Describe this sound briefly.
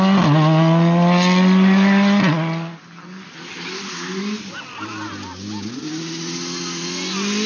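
Rally cars at full attack, one after another, among them a Volkswagen Golf Mk2 and a Peugeot 208. Each engine revs hard through quick gear changes, its pitch climbing and dropping as the car goes by. Tyres scrabble and gravel sprays where a car cuts the corner.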